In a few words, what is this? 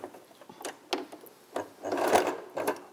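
sewing machine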